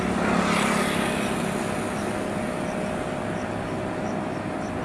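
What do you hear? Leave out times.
Jet engines of a distant taxiing airliner, a steady whine made of several tones that shift slightly in pitch.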